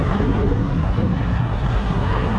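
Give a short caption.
Steady rumble and road noise of a vehicle driving through traffic.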